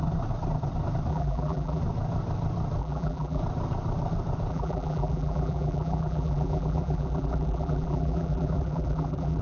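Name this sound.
aircraft engine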